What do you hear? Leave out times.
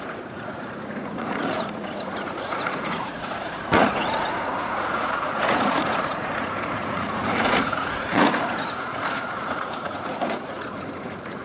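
Electric RC short course truck (Team Associated SC10, brushed Kyosho Le Mans 240ST motor) running on a dirt track, its motor and drivetrain whine rising and falling with the throttle over the noise of the tyres on dirt.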